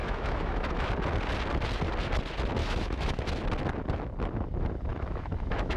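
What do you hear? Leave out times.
Heavy wind buffeting on the camera microphone from riding a motorcycle at speed, with the Indian Springfield Dark Horse's V-twin engine and road noise underneath.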